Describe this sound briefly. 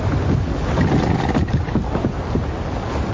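Wind buffeting the microphone and rough water churning around a small open boat at sea, with a few sharp knocks or splashes against the hull.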